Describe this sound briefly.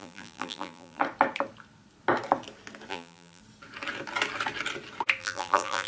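Spoon stirring and beating a liquid egg mixture in a ceramic plate. It opens with a run of sharp clinks and taps against the plate.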